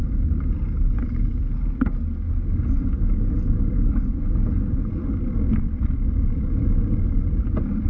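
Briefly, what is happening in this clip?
Wind rumbling on a bike-mounted action camera's microphone while cycling along a city street, mixed with tyre and road noise.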